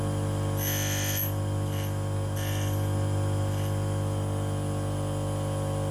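Union tool and cutter grinder's motor running with a steady hum while an endmill's end is touched against the spinning cup wheel twice, about a second in and again near three seconds, each time a brief hiss of grinding. This is the grinding of a small primary relief onto the endmill's end cutting faces.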